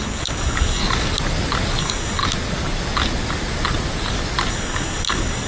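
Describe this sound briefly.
Underwater sound heard through a camera's waterproof housing: a faint steady hiss with scattered sharp clicks.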